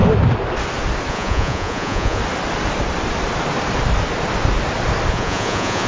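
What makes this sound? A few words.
rapids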